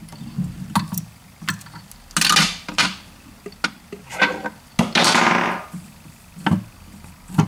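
Hands handling tools at a fly-tying vise: scattered clicks and taps, with two louder short rustling noises about two and four and a half seconds in.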